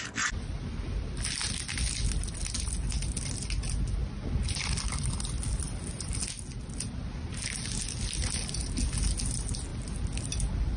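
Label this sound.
slime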